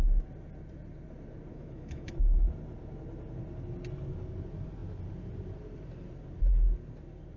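Micro campervan driving slowly along a lane: a steady low road-and-engine rumble, broken three times by short, loud low thumps.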